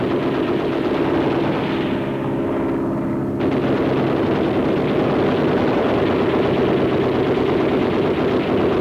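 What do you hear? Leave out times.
Continuous rapid machine-gun fire over the steady drone of aircraft engines.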